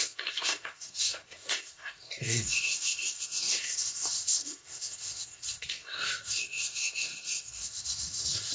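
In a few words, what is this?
cloth rubbing wood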